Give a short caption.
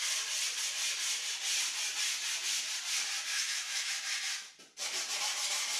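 Hand sanding along the edge of a rigid pink foam insulation board with rapid back-and-forth strokes, smoothing the cut edge. The sanding comes in three spells.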